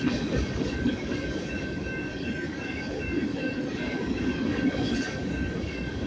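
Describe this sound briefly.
A freight train of covered hopper cars and tank cars rolling steadily past, its wheels clattering over the rail joints. A steady high-pitched tone rings above the rumble throughout.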